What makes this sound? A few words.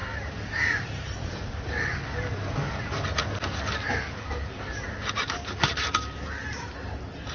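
crow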